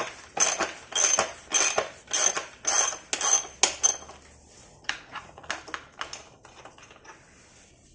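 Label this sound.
ratchet wrench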